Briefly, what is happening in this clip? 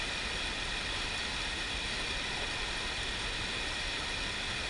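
Fast mountain stream rushing over rocks: a steady, even wash of water noise.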